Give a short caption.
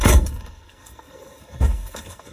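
Handling noises inside a stopped car: scattered clicks and knocks.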